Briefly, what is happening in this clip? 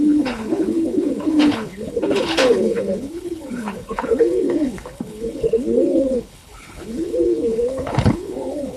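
Several domestic pigeons cooing, their low wavering coos overlapping one another, with occasional light clicks.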